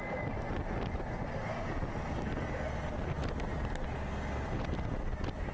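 Steady rumble of a moving car, road and wind noise, with a few faint ticks.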